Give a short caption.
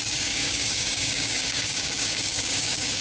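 Oil and butter sizzling steadily in a frying pan, with cumin, whole spices, garlic, ginger and freshly added chopped onions frying in it.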